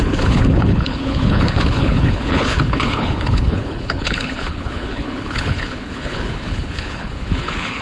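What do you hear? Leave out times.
Mountain bike rolling along a wet dirt trail: wind buffeting the camera's microphone over steady tyre noise, with scattered sharp clicks and rattles from the bike over bumps.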